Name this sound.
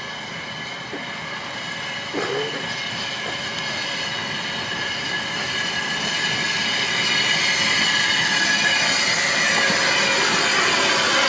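steam locomotive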